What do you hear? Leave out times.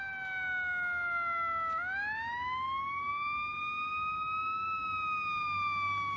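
Fire truck siren wailing in long, slow sweeps.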